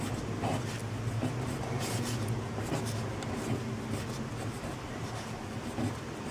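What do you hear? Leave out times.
A pen writing by hand on paper: quiet, short scratching strokes with small pauses between them, over a low steady hum.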